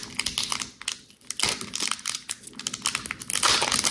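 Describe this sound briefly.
Foil Crown Zenith booster pack wrapper crinkling and being torn open by hand, in several uneven stretches of crackly rustling with a short pause between them.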